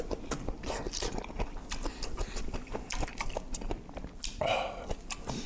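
Close-miked chewing of a mouthful of braised kimchi and pork, with many quick wet mouth clicks and smacks.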